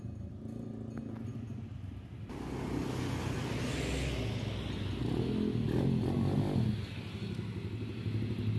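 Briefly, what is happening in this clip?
Small 110cc four-stroke mini trail bike engine running as the bike is ridden, its pitch rising and falling several times as it revs up and eases off.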